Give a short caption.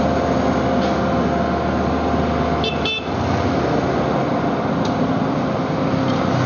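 Diesel engines of road-paving machines, a tandem asphalt roller and an asphalt paver, running with a steady drone. Motorbikes pass by now and then.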